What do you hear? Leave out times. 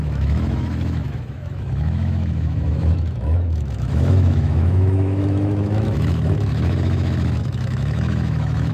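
Demolition derby cars' engines running and revving hard, several at once, their pitch rising and falling again and again as the cars accelerate and back up.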